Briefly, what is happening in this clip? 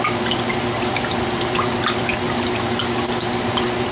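Tabletop rock fountain: water trickling over craggy rock into a small pool, with many small, irregular drips, over a faint steady hum.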